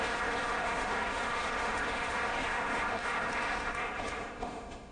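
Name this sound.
audience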